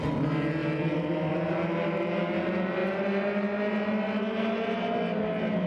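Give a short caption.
Focus midget race cars with Ford Focus four-cylinder engines lapping a speedway under race speed. The engine note climbs and falls again and again as the cars circle the track, loudest as they pass close by.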